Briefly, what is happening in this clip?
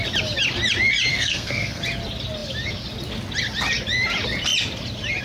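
A flock of cockatiels chirping and calling over one another.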